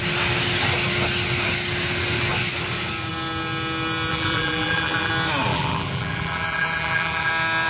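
A small electric motor running with a steady whine and a hiss. Its pitch dips briefly about five and a half seconds in.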